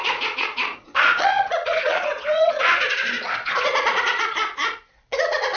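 High-pitched creature voices cackling and giggling in rapid pulses, in three stretches broken by short pauses about half a second in and near the end.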